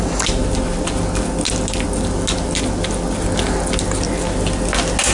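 A fork stirring grated apple and pear with chopped nuts in a bowl: faint soft squishing with scattered small clicks of the fork against the bowl, one a little louder about five seconds in.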